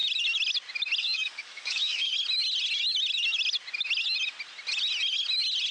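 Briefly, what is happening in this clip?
Flock of teal giving high, rapid chirping whistles without pause.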